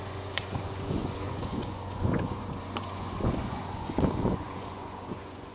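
A steady low mechanical hum, with a sharp click about half a second in and several irregular low thumps through the middle.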